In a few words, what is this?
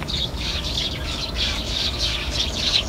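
birds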